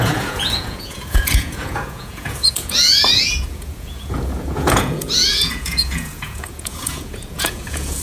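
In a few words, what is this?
canary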